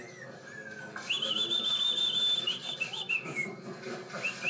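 Three-week-old Border Collie puppies whining in high, thin, drawn-out tones. The tones waver and fall in pitch, with a longer whine from about a second in and another near the end.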